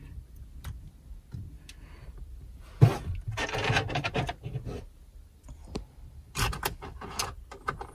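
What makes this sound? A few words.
handling clicks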